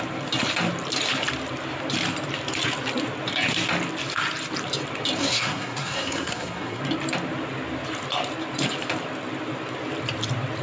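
Raw chicken pieces being mixed by hand with lemon juice and salt in a stainless-steel colander: irregular wet squishing of the meat, with short sharp sounds of pieces and fingers against the metal bowl.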